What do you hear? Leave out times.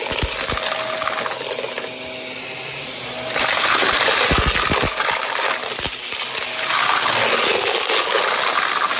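Close-up ASMR trigger sounds: irregular clicks and taps mixed with spells of scratchy rustling.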